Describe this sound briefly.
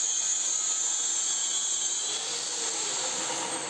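Angle grinder with an abrasive disc running against a steel pipe spinning on a homemade lathe, grinding the rust off it, with a steady high whine.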